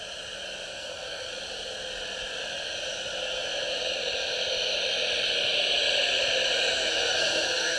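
Steady underwater hiss in several bands, slowly swelling to its loudest about five and a half to six and a half seconds in and then easing off.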